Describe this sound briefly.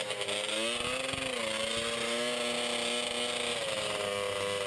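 Small air-cooled engine of a handlebar-steered snow vehicle running steadily.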